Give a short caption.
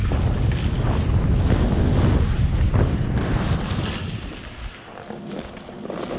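Skis scraping and swishing over packed snow in repeated surges as they turn.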